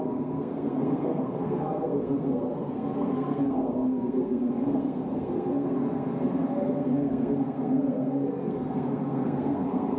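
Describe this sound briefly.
Hurricane Katrina's winds blowing in a loud, steady rush on a home camcorder recording played back over a hall's speakers.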